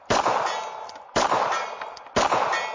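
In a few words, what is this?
pistol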